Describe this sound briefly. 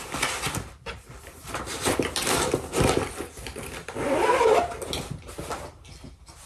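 Rustling and crinkling of cross-stitch projects being handled and swapped.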